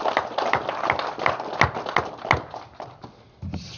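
A small group applauding, with one pair of hands near the microphone clapping loudly and evenly, about three claps a second. The applause dies away about three seconds in.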